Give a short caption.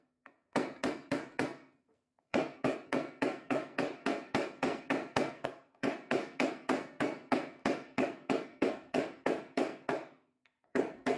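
A PDR knockdown punch is struck with a small hammer against a car door's sheet-metal skin, tapping down high spots to level a dent.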